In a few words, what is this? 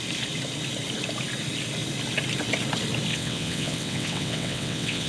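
faucet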